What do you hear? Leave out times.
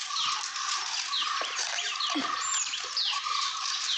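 Birds chirping over and over, with chicken-like clucking among them, over a steady high drone. A few soft clicks and rustles come from a small cardboard box being handled.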